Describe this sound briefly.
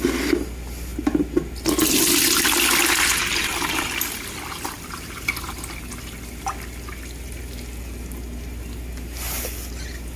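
Blanched huauzontle and its ice water poured from a glass measuring jug into a wire-mesh strainer over a bucket.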